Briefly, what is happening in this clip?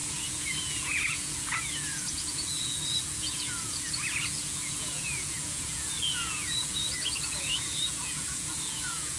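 Small birds chirping and calling all through, many short, quick, mostly falling notes overlapping one another, over a steady hiss and a faint low hum.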